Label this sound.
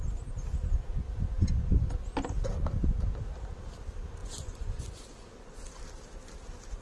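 pouring liquid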